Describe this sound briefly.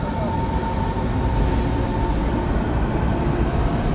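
A train running through the station.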